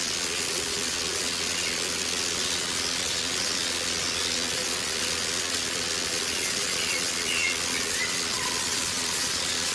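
Steady outdoor hiss with a faint low hum, and a few faint high bird chirps about six and a half to eight and a half seconds in. No distinct splashes or bear calls stand out.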